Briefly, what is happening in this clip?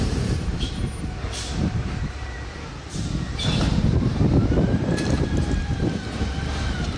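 Garbage truck engine on a Heil Mini Rapid Rail side loader, revved in neutral, its pitch rising and falling again and again. A few short sharp sounds cut in along the way.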